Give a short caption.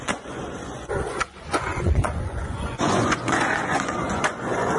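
Skateboard wheels rolling on stone paving, broken by repeated sharp clacks as the tail pops and the board lands during tricks.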